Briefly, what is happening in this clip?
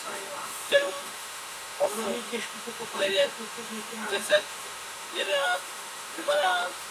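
Light rain falling, a steady soft hiss, with quiet voices talking on and off over it.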